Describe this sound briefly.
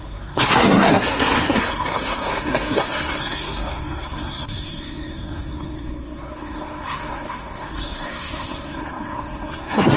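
Iguanas dropping from overhanging branches into a river.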